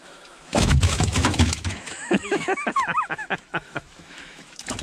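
Large flathead catfish flopping and being handled on the metal floor of a boat: a burst of wet thumps and clatter about a second in, with more knocks near the end.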